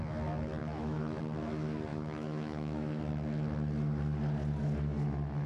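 Engines of two wingwalking biplanes running at full power on their take-off run: a loud, steady, pitched propeller drone that begins to pulse about four seconds in.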